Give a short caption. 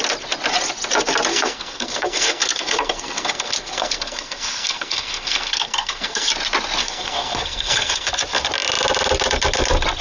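Thin split-bamboo strips clicking, crackling and rustling as they are threaded and pulled tight through the edge of a woven bamboo basket to bind on its rim hoop.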